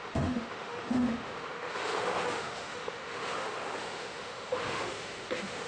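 Pork, onions, garlic and ginger sizzling in a pot as they are stirred, the hiss growing louder about two seconds in, with a few knocks of the wooden spoon against the pot.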